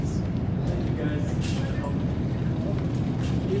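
Supermarket background noise: a steady low hum with faint chatter from shoppers and a few light clicks or rattles.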